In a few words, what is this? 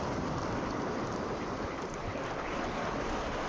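waves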